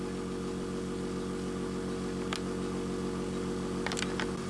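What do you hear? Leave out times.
Small air compressor running steadily to drive a UGears wooden pneumatic engine model: an even hum with a fast, regular pulse.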